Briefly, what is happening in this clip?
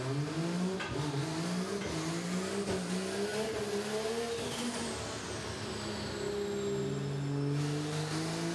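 Turbocharged Toyota 2JZ-GTE inline-six in a Scion FR-S race car revving under load on a chassis dyno.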